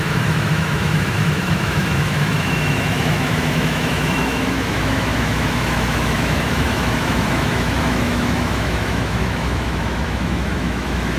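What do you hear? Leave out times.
Aircraft ground air-conditioning unit running steadily: an even, loud low machine hum with a faint high tone on top.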